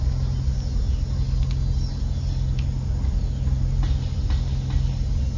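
Insects trilling steadily at a high pitch over a constant low hum, with a few faint clicks.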